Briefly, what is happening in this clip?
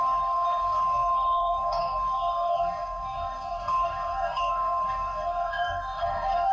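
Chimes ringing: several long, overlapping tones at different pitches.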